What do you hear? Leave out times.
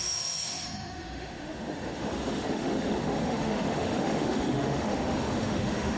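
Freight cars of a mixed manifest train rolling past at speed: a steady rumble of steel wheels on rail.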